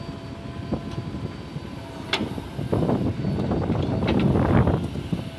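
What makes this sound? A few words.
backhoe loader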